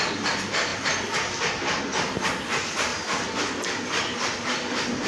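A cow being milked by hand: jets of milk squirting from the teats into a pail in a steady rhythm, about three to four squirts a second.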